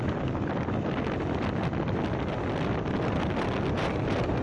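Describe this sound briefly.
Steady, loud wind rushing over the microphone of a camera on a motorcycle riding at road speed, with the bike's running noise underneath.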